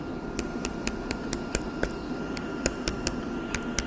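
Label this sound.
stylus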